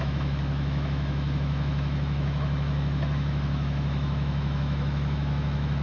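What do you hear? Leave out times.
Off-road vehicle engine idling steadily: a low, even hum with no revving.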